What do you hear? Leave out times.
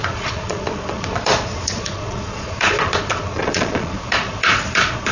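A metal fork clicking and scraping against a plastic food container while marinade is worked over a pork steak. It makes a string of irregular light clicks.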